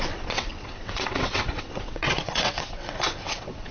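Clear plastic disc case and paper inserts being handled: irregular light clicks and rustles, with a few sharper plastic clicks in the second half.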